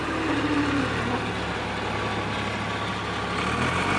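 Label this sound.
skid steer engine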